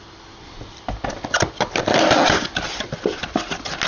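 Gloved hands handling cardboard trading-card boxes and cards: a quick, irregular run of clicks and rustles starting about a second in, loudest around the middle.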